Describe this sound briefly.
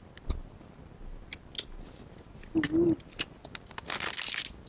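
Small clicks and taps of a yellow plastic surprise-egg toy capsule being handled and opened.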